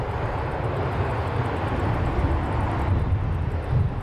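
Jet engine noise of a Boeing 757 rolling out down the runway just after landing: a loud, steady rushing roar with a heavy low rumble.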